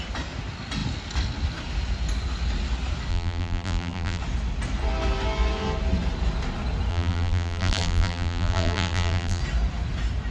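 Freight train of loaded gondola cars and boxcars rolling past: a steady low rumble with scattered sharp clanks and clicks from the wheels and couplers. A brief pitched tone comes about four and a half seconds in.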